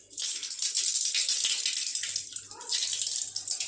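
Water running from a brass tap in a thin stream and splashing onto the floor of a sink basin. It starts about a third of a second in and runs steadily, with a brief dip near the three-quarter mark.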